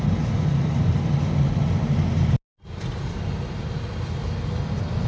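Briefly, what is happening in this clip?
Road and engine noise of a moving car heard from inside the cabin, a steady low rumble.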